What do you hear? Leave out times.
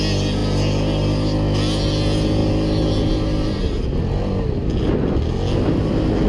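Yamaha Grizzly 700's single-cylinder four-stroke engine running under way at steady revs.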